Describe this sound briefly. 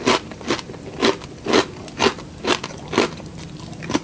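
Close-miked eating of crispy chicharon and bangus sisig.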